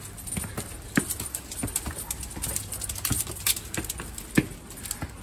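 Footsteps of a walker and his greyhound on hard paving: irregular sharp taps and clicks, a few to the second, over a steady low hum.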